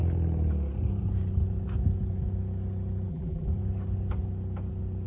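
An engine running steadily at low revs, a low even hum. A short thump comes shortly before the end.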